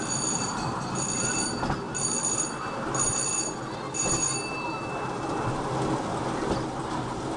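Bell ringing about seven times, roughly once a second, stopping about four and a half seconds in, over the steady rumble of a small ride-on train rolling along its track.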